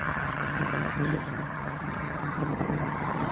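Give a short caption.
Road traffic on a multi-lane street: cars driving past.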